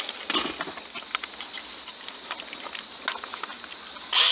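Light clicking and handling of a drill and bit, then near the end a power drill runs briefly with a loud buzzing whir, starting to drill mounting holes in a plastic car centre console.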